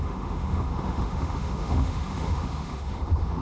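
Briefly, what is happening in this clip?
Car in motion on snow-covered streets, heard from inside the cabin: a steady low rumble of tyre, road and engine noise.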